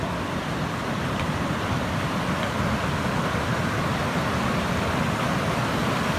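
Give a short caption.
River rapids rushing over granite ledges.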